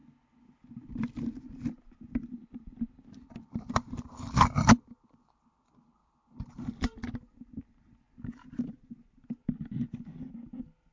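Handling noise from a webcam being picked up and turned around: irregular rubbing and scraping on its microphone with sharp knocks, in two spells with a short pause just before the middle, loudest around five seconds in.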